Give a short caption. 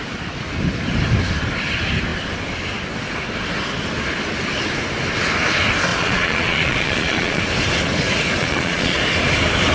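Steam locomotive working a freight train, growing steadily louder as it approaches, with hissing steam.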